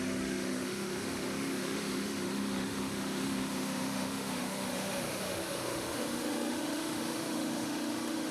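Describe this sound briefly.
Diesel semi truck engine held at full throttle under heavy load as it drags a truck-pull sled: a loud, steady drone with a faint high whine above it.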